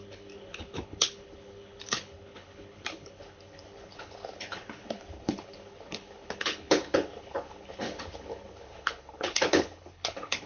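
Scattered light clicks and taps of a knife working at a tin of Guinness, with quicker bursts of clicking about six and a half and nine and a half seconds in, over a steady low hum.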